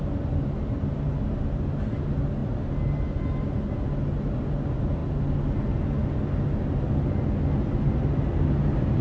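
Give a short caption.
Automatic car wash machinery and water spray heard from inside the car's cabin.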